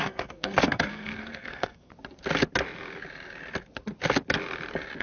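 Rustling, crinkling sound of a plastic rubbish bag being handled, broken by many sharp clicks and knocks.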